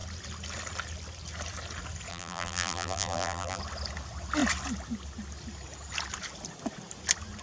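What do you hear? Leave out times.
Hands groping and squelching in wet mud and shallow water, with scattered small splashes.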